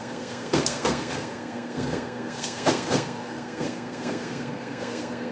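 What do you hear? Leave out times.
Pillows and a quilted comforter being handled while a bed is made.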